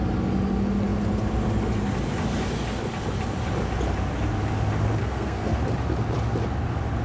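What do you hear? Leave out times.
A car drives over the railroad crossing.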